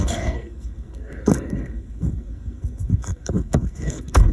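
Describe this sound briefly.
Pen writing on paper close to the microphone: irregular scratching strokes with occasional sharper knocks.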